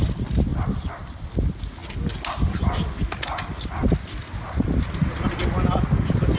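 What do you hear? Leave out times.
Indistinct chatter among a small group of people, with many short clicks and knocks from shoes on concrete and pats on the back as they hug and shake hands, over a low rumble.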